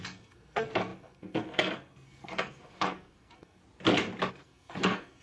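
Plastic bottles and tubes of hair product knocking and clacking as they are set into a clear plastic storage bin and pulled from a bathroom vanity cabinet: a series of short sharp knocks, roughly one or two a second.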